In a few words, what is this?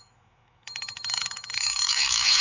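plastic bag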